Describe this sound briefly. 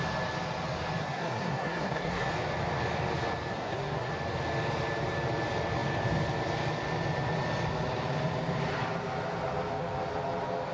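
Beechcraft King Air's twin Pratt & Whitney PT6A turboprop engines running at low power as the aircraft taxis past: propeller drone and turbine whine.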